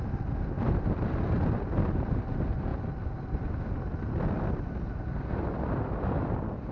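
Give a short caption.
Wind rushing over the microphone of a moving motorbike, with the bike's engine running underneath; the noise swells and eases as the ride goes on.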